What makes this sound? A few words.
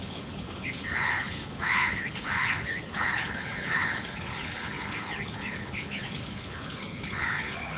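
bird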